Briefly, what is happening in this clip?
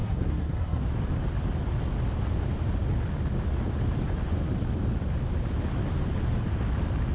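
Steady wind rush on an action camera's microphone on a moving motorcycle, a heavy low rumble with no pauses.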